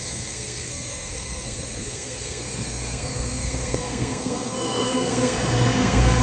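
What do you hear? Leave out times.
CrossCountry Class 220 Voyager diesel-electric multiple unit running through the station without stopping.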